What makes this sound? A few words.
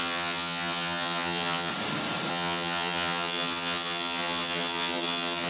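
water spray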